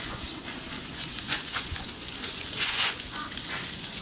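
Sausages and steak sizzling on a charcoal kettle grill: a steady hiss with scattered crackles and pops.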